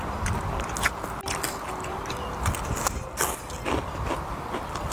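Close-miked chewing of honey-grilled chicken breast, with many short wet mouth clicks and smacks, over a steady low rumble of sea wind on the microphone.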